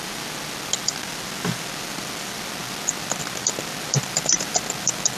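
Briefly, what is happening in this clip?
Typing on a computer keyboard.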